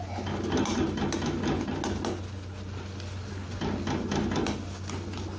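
Metal spatula scraping and clinking against a metal kadai as a tomato-onion masala is stirred, with sharp clicks at uneven intervals. The masala sizzles softly under a steady low hum while it is cooked down soft.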